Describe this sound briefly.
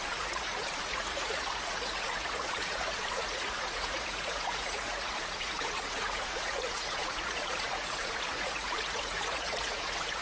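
A stream flowing steadily: an even rush of water flecked with small trickling splashes.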